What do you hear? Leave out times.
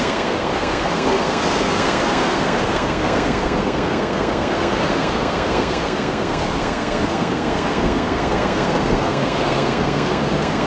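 Steady rush of choppy surf and breaking waves, with wind gusting on the microphone.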